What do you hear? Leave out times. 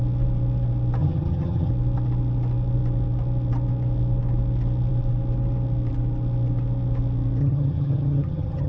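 Bobcat T66 compact track loader's diesel engine running steadily under load, heard from inside the cab.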